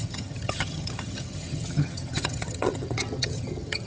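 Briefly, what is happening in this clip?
Scattered taps, knocks and scrapes of hand work on sandy ground, as bamboo sticks and tools are handled and dirt is scraped away, with a few brief ringing clinks among them.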